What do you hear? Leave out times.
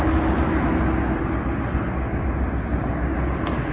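Crickets chirping at night.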